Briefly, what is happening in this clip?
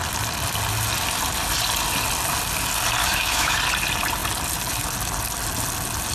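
Hot oil sizzling as turon, banana spring rolls filled with sugar, deep-fry in a small pot.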